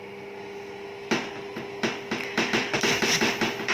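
A metal spoon clicking and scraping against a plastic tub and a metal muffin tin as thick batter is spooned into the cups: a few sharp clicks starting about a second in, then a quick cluster of them near the end. A steady hum runs underneath.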